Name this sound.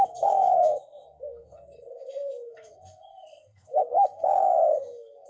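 dove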